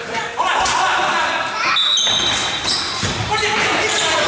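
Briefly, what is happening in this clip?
Indoor hockey play in an echoing sports hall.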